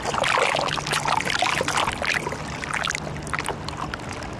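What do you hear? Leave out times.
Canal water lapping and trickling in small irregular splashes against the quay and moored boats, over a low steady hum.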